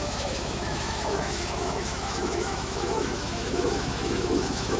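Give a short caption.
Small engine-driven water pump (motobomba) running steadily while the pressurised water jet from its hose blasts into a muddy earth bank: a continuous hiss and splash of water over the engine's low hum.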